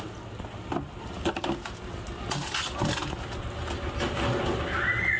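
Hands pouring and packing sand around a tree's roots in a plastic pot, with gritty crunching, scraping and small crackles as fingers push the sand down. Near the end a high, steady whistle-like tone starts and holds, falling slightly.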